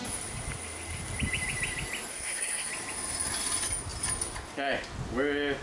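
Outdoor backyard ambience: a thin, steady high-pitched insect buzz for most of the first four seconds, and two short runs of rapid, evenly spaced chirps between about one and a half and three seconds in.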